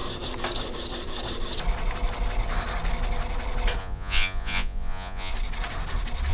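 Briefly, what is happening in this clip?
Steel card scraper rubbed flat back and forth on a wet diamond sharpening stone, a gritty scraping of rapid strokes, to clean off and flatten the scraper's faces.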